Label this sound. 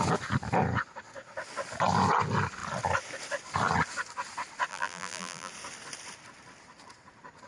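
dog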